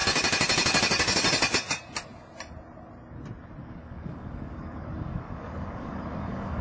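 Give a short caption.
Corded electric demolition hammer driving a steel Oz Post ground-spike anchor into the soil.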